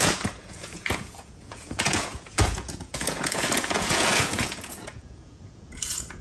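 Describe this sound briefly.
Coffee beans rattling and clicking as they are scooped and poured.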